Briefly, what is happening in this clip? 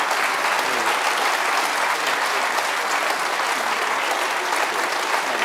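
Audience applauding steadily, dense clapping from a full room.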